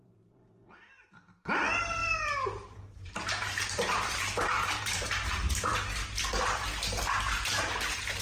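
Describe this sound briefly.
A wet domestic cat yowling and meowing in protest at being bathed, about half a dozen long wavering calls, some falling in pitch.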